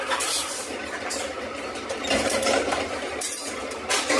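Sheet-metal workshop clatter: steel brackets and press tooling clanking together in irregular bursts, loudest about two seconds in and again near the end.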